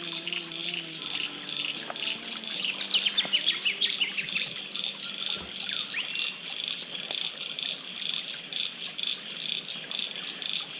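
Bush creek ambience: a steady chorus of small creatures chirping in a regular pulse, about three times a second. A burst of bird chirps comes about three seconds in, over the soft trickle of a shallow rocky creek.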